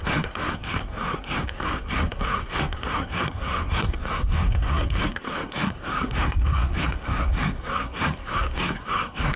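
Bow drill fire-starter worked at a steady pace: the wooden spindle grinds in the fireboard with a rasping stroke each time the bow goes back and forth, in a quick, even rhythm. This is the drilling that builds up a smouldering coal in the notch.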